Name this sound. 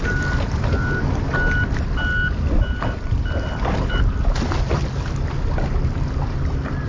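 reversing alarm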